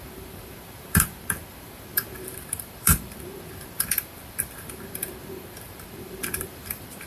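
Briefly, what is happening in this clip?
Scattered small metallic clicks and ticks of a lock pick working inside an ASSA 6000 lock cylinder, irregular and mostly faint.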